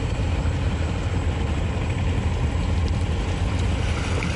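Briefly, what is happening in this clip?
Small long-shaft outboard motor on a wooden river boat running steadily underway, a continuous low drone.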